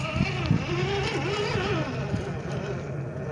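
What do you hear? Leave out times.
Axial SCX10 II Deadbolt RC crawler's electric motor and geared drivetrain whining as it climbs over loose rocks, the pitch rising and falling with the throttle over a steady low hum.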